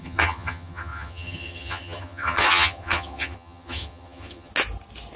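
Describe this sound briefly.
Wooden tetromino puzzle pieces clicking and knocking against each other and the wooden tray as they are fitted in: a dozen or so irregular light knocks.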